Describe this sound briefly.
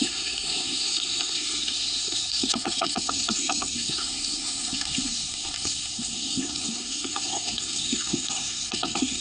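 Underwater water noise picked up by a camera's microphone.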